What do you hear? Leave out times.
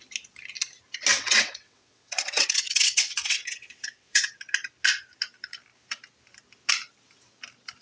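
Small screwdriver clicking and scraping against a plastic toy train truck as it is unscrewed and taken apart, with light taps and clatters of small plastic and metal parts being handled and set down on a table.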